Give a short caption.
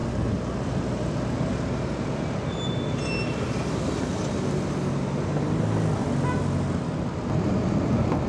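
A medium-duty International diesel truck's engine runs as the truck moves slowly through steady city street traffic noise. A few short high squeaks cut in here and there.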